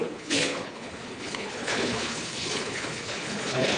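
Eating-house room sound: faint background voices with two short knocks of dishware, a sharp one about half a second in and a lighter click near two seconds.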